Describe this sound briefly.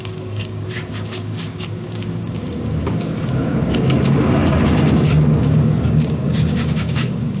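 Paper strips and craft supplies handled on a desk: scattered light clicks and rustles.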